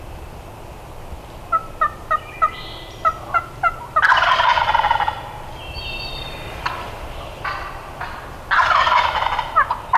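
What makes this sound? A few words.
turkey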